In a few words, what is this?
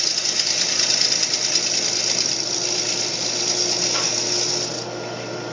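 wood lathe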